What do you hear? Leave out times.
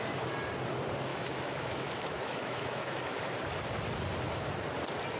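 Steady rushing of a shallow river running over stones.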